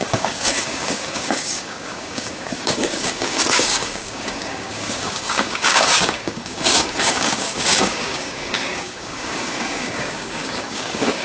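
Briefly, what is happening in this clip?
A cardboard retail box being handled and unpacked: irregular scrapes, rubs and clicks of card as the outer sleeve slides off and the box is opened.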